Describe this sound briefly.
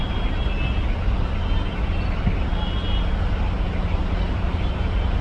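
Steady low rumble of street traffic under an even hiss of fish deep-frying in a large kadai of hot oil.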